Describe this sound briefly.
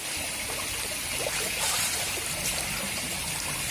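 A crowded mass of hybrid magur catfish thrashing at the pond surface while feeding, a busy, irregular patter of many small splashes.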